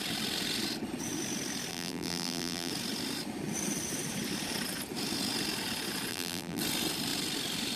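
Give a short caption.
Turning tool cutting a spinning wooden blank on a wood lathe.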